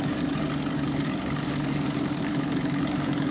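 Outboard motor of a small skiff running steadily at low trolling speed, a constant low hum.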